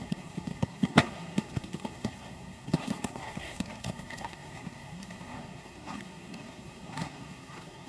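Hoofbeats of a Holsteiner mare cantering on sand arena footing: dull, irregular thuds, the loudest about half a second in. Near the end she jumps a fence.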